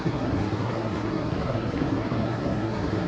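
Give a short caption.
Steady rush of Lynn Creek's water pouring into a canyon pool, an even noise without breaks.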